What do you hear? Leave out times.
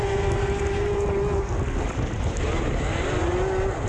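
Racing kart engine heard onboard at full race pace, holding a steady high pitch along the straights and dropping and climbing back several times through the corners. The engines of other karts running close by rise and fall underneath it.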